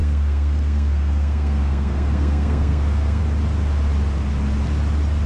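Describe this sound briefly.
Yamaha jet ski running under way, a steady engine drone over rushing water and spray.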